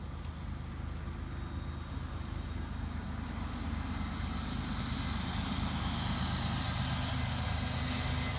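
Diesel locomotives of a freight train, an EMD SD40-2 and a GE ES44AC-H, working uphill as they approach: a loud, steady low engine drone that grows louder, with a higher hiss building from about halfway.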